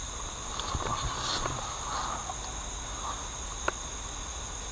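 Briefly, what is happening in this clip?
Steady high-pitched chorus of insects in woodland.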